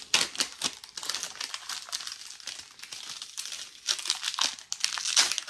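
A roll of sticky-back Velcro hook-and-loop tape being unrolled and handled, giving irregular crinkling and scratchy rasps, loudest about half a second in and again near the end.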